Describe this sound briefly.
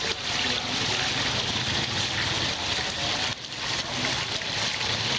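Water from a handmade model waterfall pouring steadily over its ledge and splashing into the pool just below, a constant hissy rush.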